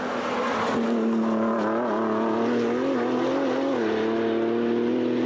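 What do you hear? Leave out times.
2018 Ford GT's twin-turbocharged V6 pulling hard under throttle.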